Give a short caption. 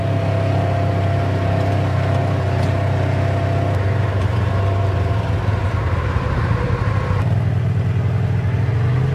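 Polaris RZR Trail S 1000 side-by-side's twin-cylinder engine running as the machine drives along a rough dirt trail, its note rising and falling a little with the throttle.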